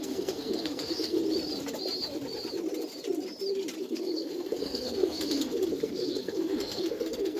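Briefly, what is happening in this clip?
Many domestic pigeons cooing at once in a loft, a continuous overlapping cooing, with faint high chirps running over it.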